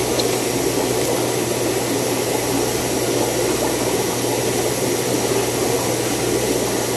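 Steady room background: a constant low hum and an even hiss with no distinct events.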